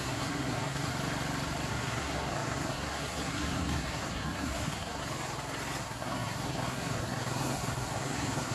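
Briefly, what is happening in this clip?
A motor vehicle heard from on board while moving.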